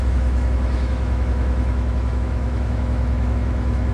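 A fishing boat's diesel engine running steadily, a deep even hum heard inside the wheelhouse.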